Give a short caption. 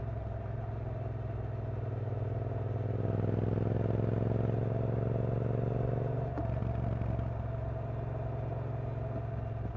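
2016 Triumph Bonneville T120's 1200 cc parallel-twin engine running under way.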